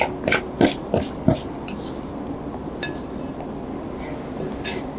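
A spatula scraping and tapping the rim of a glass bowl as melted ice cream is scraped out into another glass bowl: about six light clinks in the first second and a half, then only faint scraping.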